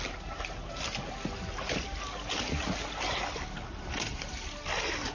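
Sea water slapping and splashing against a small fishing boat, with scattered knocks and clicks on board over a steady low rumble.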